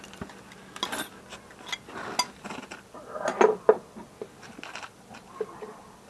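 Scattered small metallic clicks and clinks as a boat's hull drain plug is worked out by hand at the transom, with clothing rubbing against the microphone.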